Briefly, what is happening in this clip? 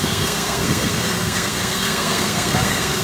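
Diesel tractor engine running steadily as its front dozer blade pushes earth and gravel.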